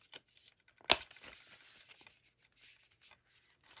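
Hands handling a Blu-ray steelbook and its paper insert: a few small clicks, one sharp click about a second in, then paper and card rustling and rubbing.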